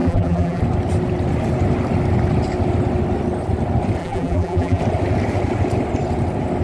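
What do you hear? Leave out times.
Steady waterfront background noise: water lapping and gurgling along the shore.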